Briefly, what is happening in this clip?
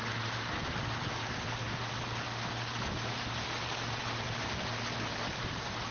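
A tour boat's motor running steadily with a low hum, under a continuous rushing noise.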